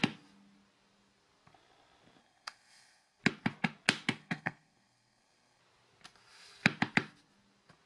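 A wood-mounted rubber cloud stamp knocking on the table as it is inked and pressed onto cardstock. There are two knocks at the start, a quick run of about eight taps around the middle as the stamp is dabbed on the ink pad, and three more knocks near the end.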